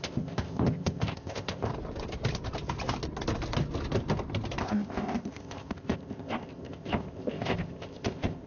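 Rapid, irregular sharp clicks and knocks, several a second, of the kind made by fishing gear being handled close to the microphone.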